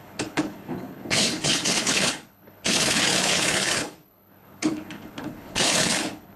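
Hand tool working on a Jaguar Mk1 steering box clamped in a vise: short bursts of rapid metallic clicking and rasping, with one longer run of over a second about two and a half seconds in, as the box is adjusted after reassembly.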